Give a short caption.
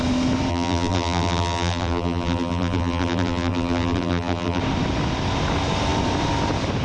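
BMW R1250GS Adventure's 1254 cc ShiftCam boxer twin accelerating hard under full throttle, its pitch rising and dropping back at each upshift.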